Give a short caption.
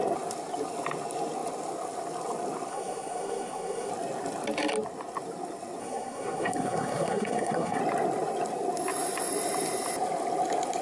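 Scuba diver breathing through a regulator underwater.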